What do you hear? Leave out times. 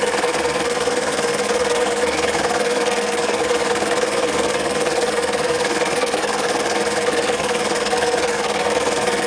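Reads Z233 electric sewing machine running steadily at sewing speed, its motor humming and the needle mechanism ticking rapidly and evenly as it stitches through denim.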